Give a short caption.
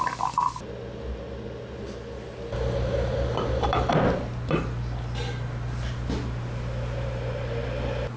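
Hot water poured from a glass pitcher into a glass teapot over oolong leaves.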